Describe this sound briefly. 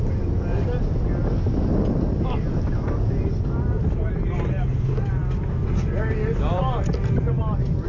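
Fishing boat's engines running steadily under way, with wind buffeting the microphone and water rushing past the hull; voices call out over the noise.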